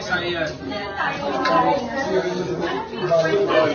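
Several people talking at once: indistinct, overlapping conversation of a small group.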